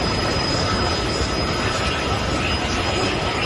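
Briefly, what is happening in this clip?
ThyssenKrupp Barracuda bucket wheel excavator at work, its bucket wheel turning and digging into an earth bank: a steady, loud machine noise with a constant high-pitched squeal over it.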